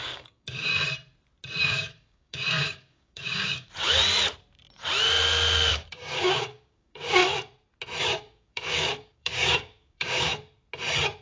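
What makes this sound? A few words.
hand deburring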